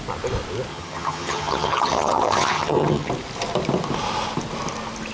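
Knocks and clatter inside an aluminium canoe, with water sloshing against the hull. The loudest moments are a noisy rattle about two seconds in and a sharp knock about a second later.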